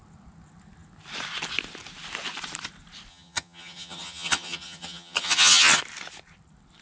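Nylon belt pouch rustling and clicking as it is handled, then its hook-and-loop flap ripped open with a loud tearing rasp about five and a half seconds in.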